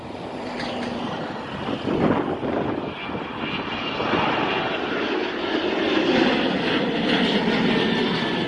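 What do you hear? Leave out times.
Ryanair Boeing 737-800's twin turbofan engines at takeoff power, growing louder as the jet rolls and climbs away, its roar sweeping down in pitch as it passes.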